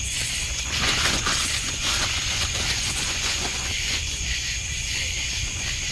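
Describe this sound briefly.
Night insects, crickets, trilling steadily at a high pitch, with a couple of brief rustles.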